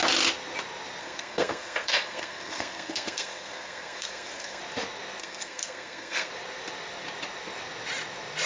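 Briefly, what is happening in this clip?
Festool CXS cordless drill driving pocket-hole screws into wood in about seven short runs. The motor whine rises in pitch as each run spins up.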